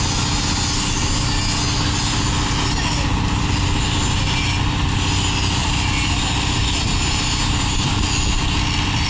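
Engine of a truck-mounted crane running steadily during a lift, a constant low hum with an even hiss above it.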